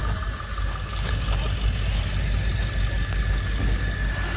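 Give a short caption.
A vehicle engine running steadily.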